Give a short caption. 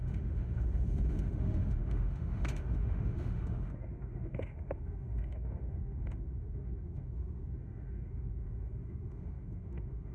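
A vehicle driving, heard from inside the cab: a steady low rumble of engine and tyres on a gravel road.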